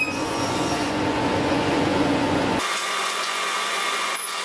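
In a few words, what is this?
table saw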